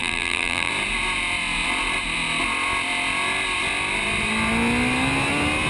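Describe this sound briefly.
Racing engine of a historic Grand Prix single-seater heard from on board at speed.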